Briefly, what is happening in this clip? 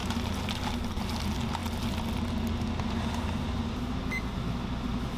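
Steady low mechanical hum of commercial kitchen equipment running, with a few brief clicks and rustles from macaroni being poured and cooked.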